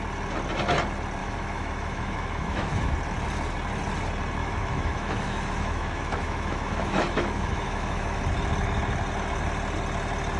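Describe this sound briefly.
1995 Peterbilt grapple truck's diesel engine running steadily while the hydraulic knuckle-boom loader swings the grapple, with three sharp knocks from the moving boom.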